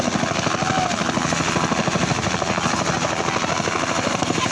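Bell helicopter lifting off and climbing overhead: its main rotor makes a steady, rapid, loud beating over the running turbine.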